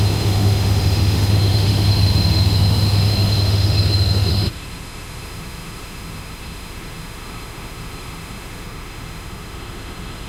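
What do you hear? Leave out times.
Helicopter engine and rotor noise heard from inside the cabin: a steady drone with a low hum and a thin high whine.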